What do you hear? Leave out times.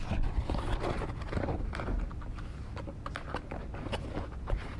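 Small cardboard product box being handled and closed by hand: scattered light knocks, taps and rustles as the lid is shut and a paper sleeve is slid back over it.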